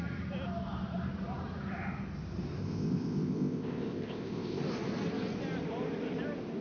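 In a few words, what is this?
race car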